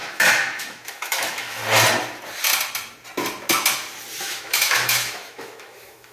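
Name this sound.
mounting plate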